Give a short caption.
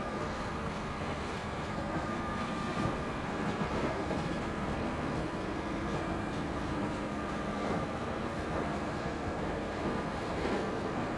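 Running sound heard inside a JR 213 series electric multiple unit, motor car KuMoHa 213-3: a steady rumble of wheels on rail with a faint high whine running through it.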